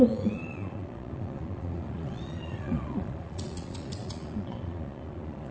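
Several short, faint, high-pitched mews from hungry one-month-old kittens waiting to be fed milk, with a quick run of light clicks around three and a half to four seconds in.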